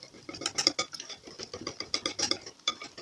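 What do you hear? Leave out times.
Wire whisk beating cake batter in a glass bowl as flour is worked in, its wires ticking against the glass.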